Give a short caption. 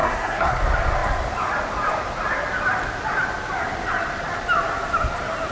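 A pack of deer hounds baying, many voices overlapping without a break. A couple of low rumbles on the microphone come through as well.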